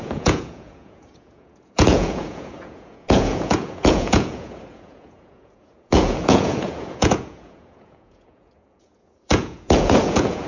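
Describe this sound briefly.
A 240-shot fireworks cake firing its shots: a long run of sharp bangs, singly and in quick clusters of two or three, each trailing off in a short echo.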